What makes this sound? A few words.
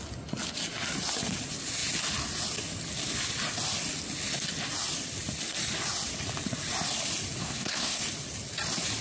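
raking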